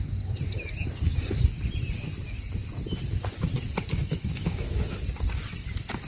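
Hoofbeats of a ridden horse on dry dirt and grass: a run of soft, uneven thuds.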